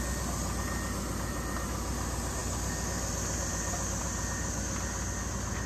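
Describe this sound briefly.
Heavy-haul semi truck's diesel engine idling steadily.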